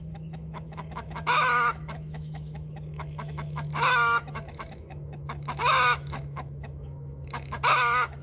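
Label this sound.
chicken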